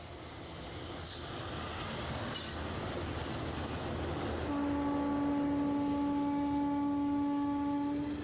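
A locomotive-hauled Indian express train with Garib Rath coaches passing close at speed; the rumble of its wheels on the rails builds as it nears. About four seconds in, the locomotive's horn sounds one long steady note for about three and a half seconds.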